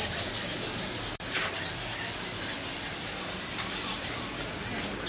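Steady, high-pitched shrill insect chorus with a flickering texture, which drops out for an instant about a second in.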